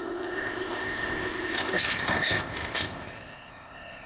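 A steady hum that stops about two seconds in with a cluster of sharp knocks and clatter. About a second later, a UK level crossing's warning alarm starts its two-tone yodel, stepping back and forth between two pitches, as the crossing's amber lights come on.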